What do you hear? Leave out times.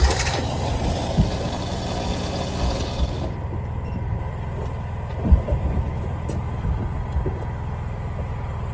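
Boat engine running steadily with a low rumble.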